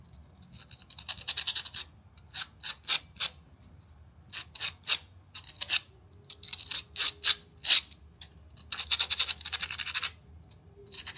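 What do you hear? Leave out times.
A hand-held black abrasive pad scuffing back and forth over a resin-tape grip wrap on a tool handle, in a series of scratchy strokes.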